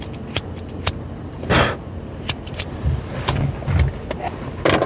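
Scattered small sharp clicks and handling noises inside a car, with a short breathy rush a little under two seconds in and a louder click near the end.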